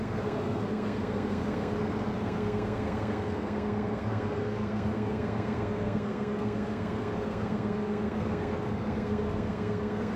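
Shot blasting machine for aluminium profiles (Gazzani GE-TS-4) running: a steady mechanical drone with a low hum and its higher overtone, over an even hiss.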